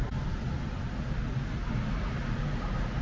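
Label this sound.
vehicle engine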